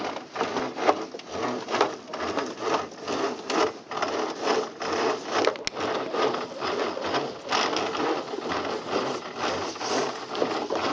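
A rope hauled through a deck block, making a rapid, uneven series of short rasping strokes, one with each pull of the line.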